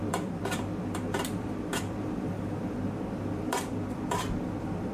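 Metal kitchen tongs clinking against a stainless steel tray: several sharp, separate clinks, over a steady low hum.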